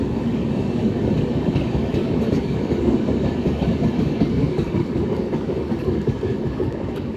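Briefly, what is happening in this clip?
Express passenger train of LHB coaches running past at close range, with a steady rumble of wheels on the rails.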